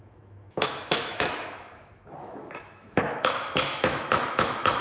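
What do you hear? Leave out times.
Steel claw hammer knocking oak frame rails together at their joints on a wooden workbench. Three sharp blows, two faint taps.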